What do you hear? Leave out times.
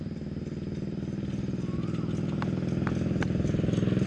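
Small motorcycle engine running and growing steadily louder as it approaches. A bird's short rising-and-falling whistled call repeats a few times over it.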